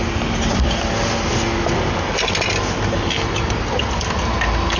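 Scattered clicks, knocks and a jangle of keys in the cab of the van as the driver handles the ignition keys.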